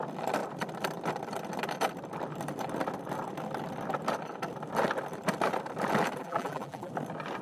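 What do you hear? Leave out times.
Wheeled cart rolling along on its casters: a steady rolling noise with many small knocks and clicks from the wheels and frame.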